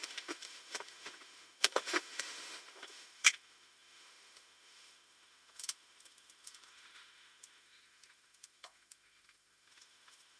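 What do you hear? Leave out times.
Wood campfire crackling and popping, with rustling and knocking as the burning logs and embers are poked and stirred with a stick.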